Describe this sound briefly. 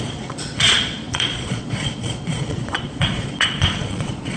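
Wooden rolling pin rolling dough out on a floured wooden board: a low rumble of the pin travelling over the wood.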